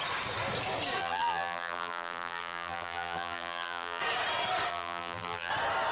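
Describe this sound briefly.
Basketball game sound on a hardwood court: the ball dribbling and sneakers squeaking in short rising-and-falling chirps, with players and spectators calling out.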